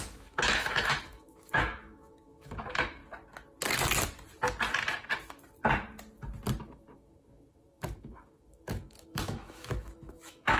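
Oracle cards being shuffled and handled by hand: irregular bursts of card rustling and sharp slaps of cards against each other and the desk, a second or two apart.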